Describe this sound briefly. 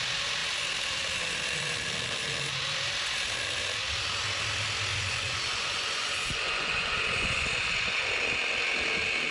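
Corded angle grinder with a flap disc grinding the star points off a steel lawn mower blade adapter, running continuously. Its motor whine wavers in pitch as the disc is pressed into the metal.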